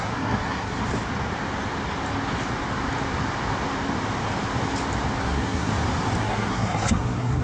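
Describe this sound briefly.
City street traffic noise: a steady hum of passing cars and engines.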